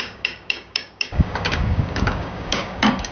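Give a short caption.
Hammer tapping on steel at a motorcycle's swing arm pivot.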